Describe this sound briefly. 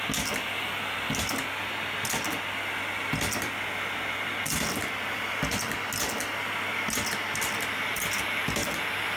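Canister vacuum cleaner running steadily on carpet.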